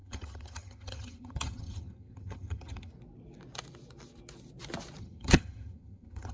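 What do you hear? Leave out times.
Clear tape being pressed onto a scratched CD and ripped off again and again, peeling away the disc's foil layer: short irregular ripping and crinkling sounds with a few sharp clicks.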